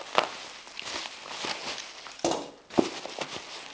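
Bubble wrap rustling and crinkling as it is pulled off a boxed package by hand, with a few sharp cracks.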